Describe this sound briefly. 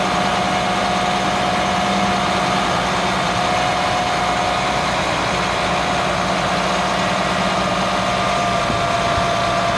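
Cummins ISC 8.3-litre inline-six turbo diesel in a Ford L8000 dump truck running with the PTO engaged, with a steady whine as the hydraulic hoist raises and lowers the steel dump bed.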